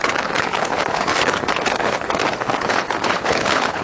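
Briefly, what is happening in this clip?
Wind rushing over the microphone of a camera on a moving motorcycle at road speed, a steady hiss with rapid crackly buffeting.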